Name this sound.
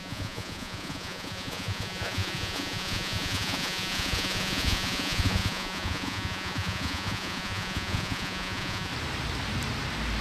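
rain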